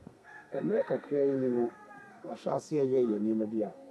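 A rooster crowing twice, each crow about a second long and ending in a held note.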